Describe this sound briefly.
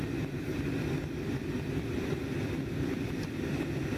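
Steady cabin noise of an Airbus A320 in flight, heard inside the cabin at a window seat over the wing: engines and airflow making a loud, even low rumble with a faint hum above it.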